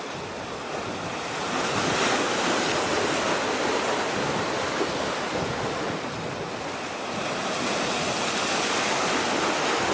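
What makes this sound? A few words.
waves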